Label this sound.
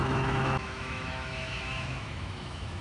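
machine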